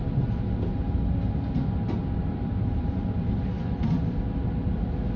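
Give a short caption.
Apollo 1100 autonomous bus driving, heard from inside the cabin: a steady low rumble with two steady tones running through it and a few light knocks and rattles.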